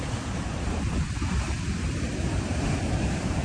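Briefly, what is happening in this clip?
Heavy surf breaking and washing over a rocky shoreline, rough seas stirred up by Hurricane Idalia, with wind buffeting the microphone.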